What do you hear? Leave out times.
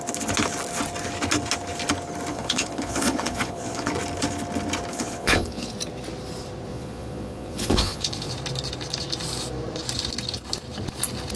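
Hands handling a plastic cable drag chain, PVC tubing and small bracket hardware: scattered small clicks, taps and rattles.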